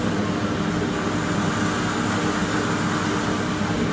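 Gas torch flame hissing steadily as it melts a lump of gold, over a steady low hum.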